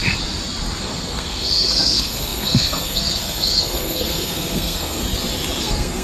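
Insects chirping in short repeated pulses over a low outdoor rumble, with a single knock about three seconds in.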